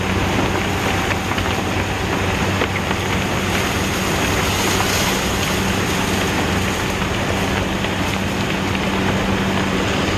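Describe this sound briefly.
Sugar-mill cane carrier conveyor and cane-feeding machinery running as sugarcane is carried along.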